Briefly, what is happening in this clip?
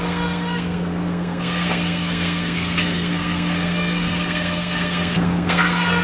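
Machinery running steadily: a constant low hum with fainter steady tones and a hiss over it, the hiss thinning out a few times.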